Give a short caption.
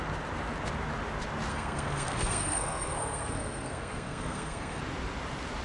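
Steady road traffic on a busy city avenue, passing car engines and tyre noise.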